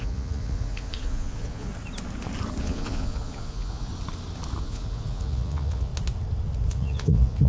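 Pot of ramen noodles boiling over a wood fire pit, faint, with scattered crackling ticks over a low rumble. Two soft thumps about seven seconds in.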